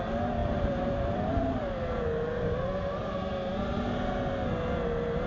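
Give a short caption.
Five-inch FPV racing quadcopter's brushless motors and propellers whining, the pitch sliding up and down as the throttle changes, with wind rushing over the onboard camera.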